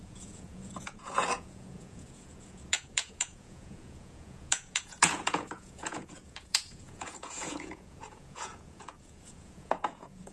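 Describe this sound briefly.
Plastic toy fruits and vegetables tapping and clacking against a plastic cutting board and wooden tray under a wooden toy knife, with sharp clicks throughout.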